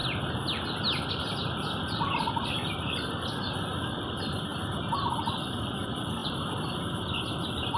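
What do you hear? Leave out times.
Steady hiss of a water spray falling onto garden plants and leaves.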